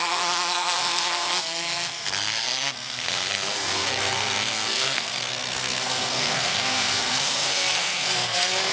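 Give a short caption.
Engines of several compact demolition-derby cars revving at once, their pitches repeatedly rising and falling, loud the whole time.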